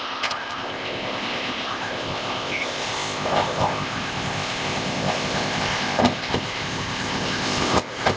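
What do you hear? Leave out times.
A KTR 700 series single-car diesel railcar approaching and passing close by: engine and wheel noise grow steadily louder, with a few sharp clicks from the wheels over the rail joints as it goes past.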